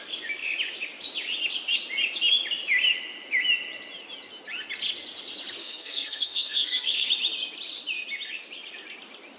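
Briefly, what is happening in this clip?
Birdsong: several birds chirping and trilling in quick, high phrases.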